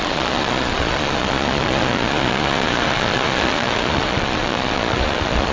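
Ocean surf breaking and washing up the beach: a steady, even hiss of waves. A few low wind bumps on the microphone near the end.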